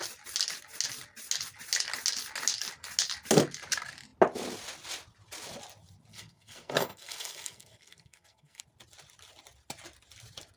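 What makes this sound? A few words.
spray can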